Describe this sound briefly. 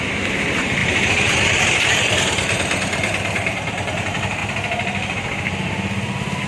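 Two sharp clicks from a Nissan SUV's front door being unlatched and opened.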